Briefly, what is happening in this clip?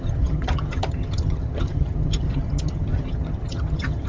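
Eating sounds: chopsticks and spoons clicking against plastic takeout containers, scattered light ticks, with chewing, and several dull knocks.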